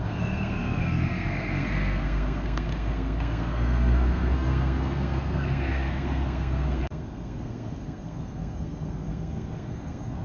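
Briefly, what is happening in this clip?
Steady low rumble of outdoor background noise.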